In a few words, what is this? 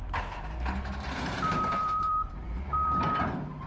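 backup alarm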